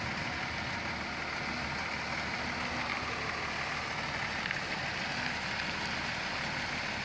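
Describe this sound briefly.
Diesel engine of a truck tractor unit running steadily at low speed as it manoeuvres.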